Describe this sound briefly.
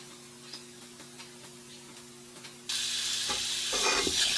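A steady low electric hum from the cooktop.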